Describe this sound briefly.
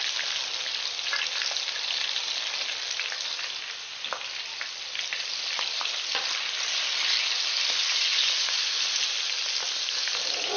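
Pork pieces deep-frying in a wok of hot oil, a steady sizzle.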